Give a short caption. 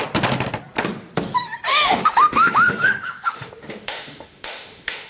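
Girls laughing hard in high-pitched squeals, with sharp hand claps and knocks among the laughter.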